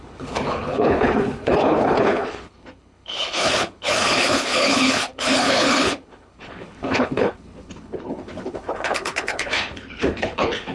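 Handheld electric drill boring into a wooden guard panel. The motor whines in three short runs a few seconds in. Before and after, the wood rubs and knocks as the piece is held and fitted, with a quick run of clicks near the end.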